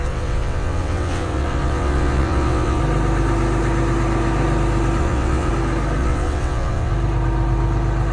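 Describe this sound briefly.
Cat 323 Next Gen excavator's C7.1 diesel engine idling steadily.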